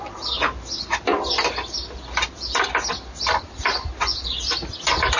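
Hand socket wrench on 13 mm bolts clicking in short irregular runs as a tractor seat's bolts are tightened. Small birds chirp in the background.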